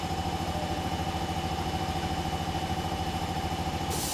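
An engine or motor running steadily with a fast, even throb and a faint held hum; about three and a half seconds in, a steady hiss comes up suddenly and the throb fades.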